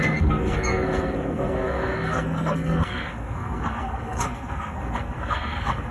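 A dog panting in quick, repeated breaths while it reaches up toward an opossum on a fence. Two sharp knocks, the loudest sounds, come right at the start and about half a second later, and a steady low hum stops about two and a half seconds in.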